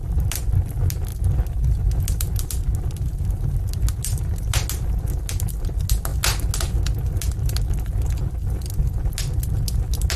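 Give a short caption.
Wood fire burning in a fireplace: irregular sharp pops and crackles over a steady low rumble of the flames.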